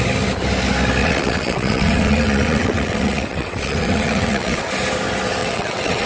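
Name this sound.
boat engine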